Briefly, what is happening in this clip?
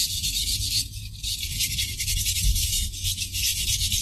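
Sanding stick and sanding sponge rubbing over dried filler putty on the seams of a plastic model kit fuselage, a continuous scratchy hiss of hand sanding that smooths the filled seams flush.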